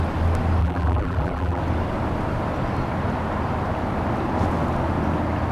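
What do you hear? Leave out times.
Steady low rumble under outdoor background noise.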